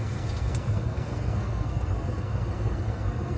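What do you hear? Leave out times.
Ford Transit van's engine idling, a steady low rumble heard from inside the cab.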